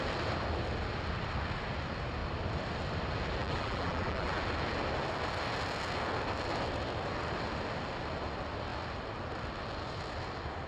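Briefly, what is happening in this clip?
RS-25 liquid-hydrogen/liquid-oxygen rocket engine firing continuously on a test stand during a long-duration hot-fire test: a dense, rushing roar.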